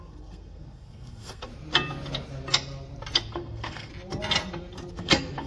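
Metal clicks and clanks of rear brake pads being seated in the caliper bracket and the caliper being fitted back over them by hand. The knocks are scattered and irregular, the sharpest about one and a half seconds in and near the end.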